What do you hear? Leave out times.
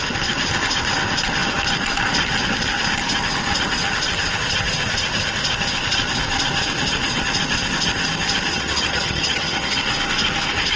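Model railway camera wagon rolling along the track, pushed by a sound-fitted Pannier tank locomotive: a steady mechanical whir with several steady tones over a constant hiss and light rattle.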